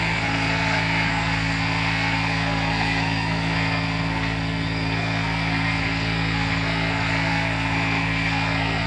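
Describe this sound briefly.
Hot-water high-pressure washer working at about 250 bar: a steady motor-and-pump hum under the hiss of the water jet blasting a brick wall.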